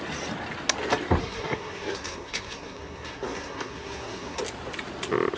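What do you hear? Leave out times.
Goat eating feed from a bowl: irregular crunching clicks and knocks against the bowl.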